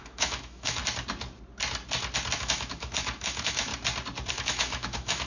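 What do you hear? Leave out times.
1955 Groma Kolibri manual portable typewriter being typed on.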